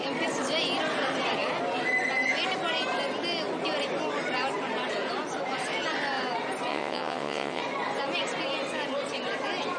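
Crowd chatter: many people talking at once in a dense, steady babble with no single voice standing out, starting suddenly.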